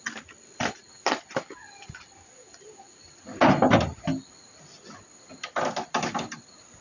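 Footsteps on a porch, then a wooden door's handle and latch rattled and clicked about three and a half seconds in, and the door knocked as it was pushed open a couple of seconds later.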